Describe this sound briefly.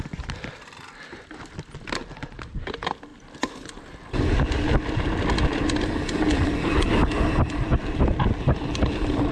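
Mountain bike riding fast down a dirt trail: wind buffeting the camera microphone along with tyres and frame rumbling and rattling over the ground.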